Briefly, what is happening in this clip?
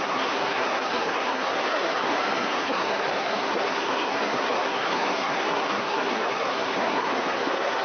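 Steady rush of a shallow stream running over rocks.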